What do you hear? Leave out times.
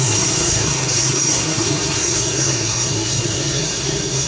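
Road traffic.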